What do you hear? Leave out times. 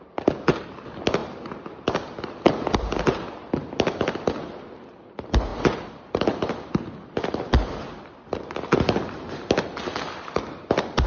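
A 120-shot aerial fireworks cake firing in quick succession: repeated sharp bangs of shots launching and bursting overhead, with crackling between them.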